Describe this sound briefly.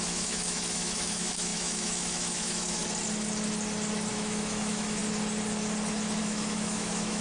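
Giant hamburger patty frying on an electric griddle.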